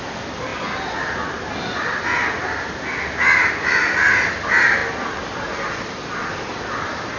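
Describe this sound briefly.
Crows cawing repeatedly.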